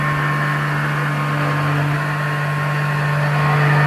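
Tormach PCNC 1100 CNC mill running, its end mill cutting a pocket in an aluminum block: a steady low hum with a constant higher whine over it.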